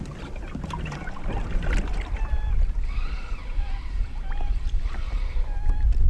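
Wind buffeting the microphone with a low rumble, under many short, repeated calls of ducks close by.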